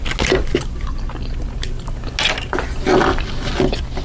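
Close-miked eating sounds: chewing and a few soft, wet mouth clicks, with fingers handling seafood boil on a tray, over a faint low hum.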